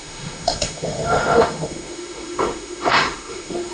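A few faint clicks and small handling noises from a laptop mouse being operated, over quiet room tone.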